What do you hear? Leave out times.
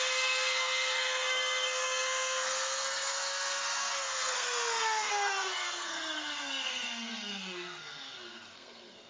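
Makita 3709 trim router running at full speed through a circular cut in a thin board.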